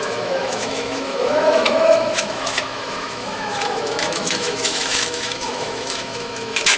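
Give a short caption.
Baseball cards being handled and flipped through by hand: a run of light clicks and papery snaps of card stock.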